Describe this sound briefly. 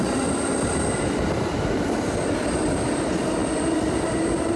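NYC Subway 1 train running through the tunnel, heard from inside the car.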